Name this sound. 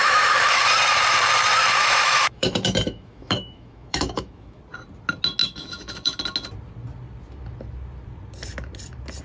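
coffee grinder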